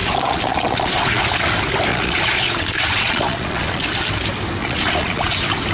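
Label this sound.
water splashing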